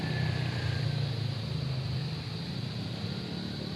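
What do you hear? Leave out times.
Motor vehicle running, a steady low engine drone with road noise.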